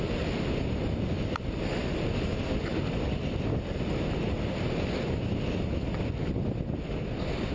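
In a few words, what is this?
wind noise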